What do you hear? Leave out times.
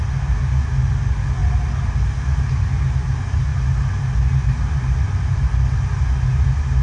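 Steady deep rumble of water rushing up the surface of an indoor artificial surf wave.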